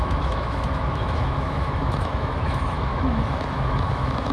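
Steady rumble and rail noise heard inside a VIA Rail passenger coach running at speed, with faint ticks and rattles over the even roar.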